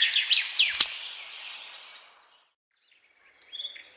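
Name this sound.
birds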